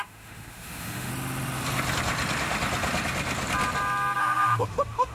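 The last of a string of short vehicle-horn honks, then truck engines revving up under load and tyres spinning on dirt during a tug-of-war pull, the noise building for a couple of seconds. A horn sounds steadily for about a second near the end.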